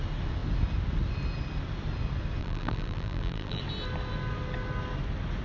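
Road traffic of motorbikes and cars passing, with a steady rumble of engine and road noise. A vehicle horn sounds for about a second around four seconds in.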